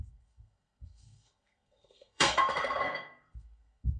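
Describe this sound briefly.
Soft low thuds.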